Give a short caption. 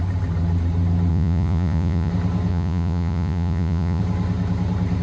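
1970 Dodge Charger 500 engine on a cold start.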